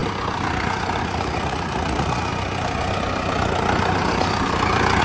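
Mahindra Arjun Novo 605 DI diesel tractor engine running steadily under load while pulling a tillage implement through dry soil.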